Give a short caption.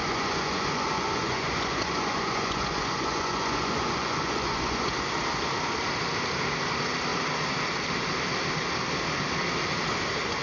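Rental go-kart's 270cc Honda four-stroke single-cylinder engine running hard on track, heard from on board. Its pitch rises and falls as the kart lifts for corners and accelerates out of them.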